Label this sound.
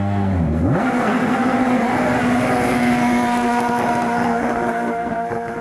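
race car engine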